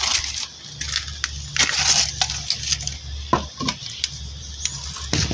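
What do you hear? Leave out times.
Dry leaves and litter rustling and crinkling in irregular bursts.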